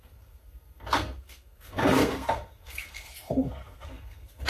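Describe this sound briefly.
Parts and their packaging being handled and pulled out of a large model airplane fuselage.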